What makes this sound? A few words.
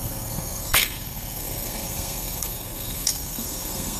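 clicks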